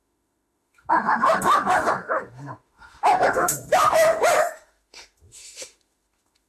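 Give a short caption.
Two German Shepherd-type dogs play-fighting.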